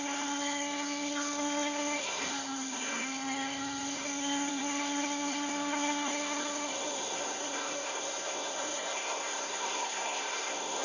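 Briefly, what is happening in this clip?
Small rotary-tool handpiece running with a steady whine as its burr grinds a piece of quartz.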